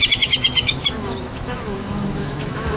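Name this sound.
insect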